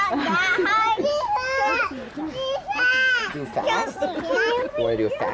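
Young children squealing and laughing in a string of excited, high-pitched vocal bursts while a toddler is swung up in the air.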